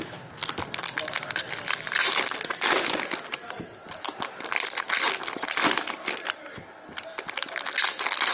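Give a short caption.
Foil trading-card pack wrappers crinkling in irregular bursts as packs are handled and opened and the cards pulled out.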